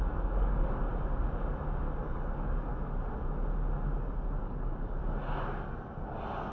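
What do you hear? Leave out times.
Steady road and engine noise inside a car travelling at about 30 mph, easing off as the car slows.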